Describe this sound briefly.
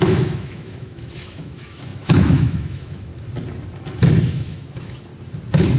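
Children taking aikido breakfalls.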